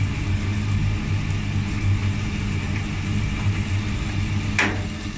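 Cooked bottle gourd sizzling softly in an open pressure cooker, under a steady low hum, with one sharp click near the end.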